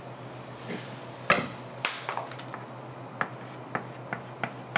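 Chalk tapping and scraping on a blackboard as hatch lines are drawn: a string of about nine sharp, short taps, the loudest about one and a half seconds in.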